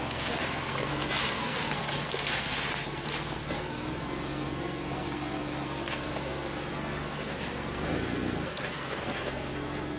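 Ford Bronco engine running at low speed as the 4x4 crawls over a rutted dirt trail, with a brief change in engine note about eight seconds in.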